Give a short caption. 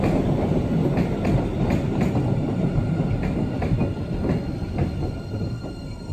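MBTA subway trains running through underground stations. First an Orange Line train rumbles away from the platform.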